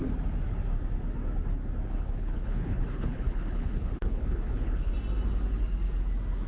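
Busy city street ambience, dominated by a steady low rumble of traffic and wind. It cuts out briefly with a click about four seconds in.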